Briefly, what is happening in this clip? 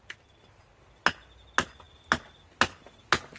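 Axe chopping a green banksia spoon blank on a chopping block.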